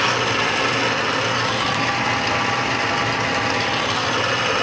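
1977 Hardinge HLV-H toolroom lathe running with its spindle turning: a steady mechanical whir over a low hum, with a faint high whine joining about half a second in.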